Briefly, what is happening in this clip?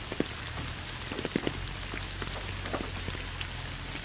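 Steady rain falling, with scattered single drops ticking, over a low steady rumble.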